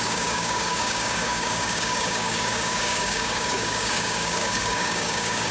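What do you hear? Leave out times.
Metal lathe running steadily while turning a part, a constant machine hum with a fixed whine.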